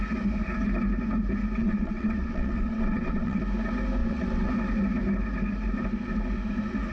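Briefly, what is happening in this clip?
Jeep driving on a rough dirt trail: a steady engine drone over the rumble of tyres on gravel.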